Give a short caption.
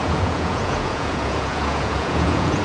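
Steady outdoor background noise, an even hiss with a faint low hum that comes and goes.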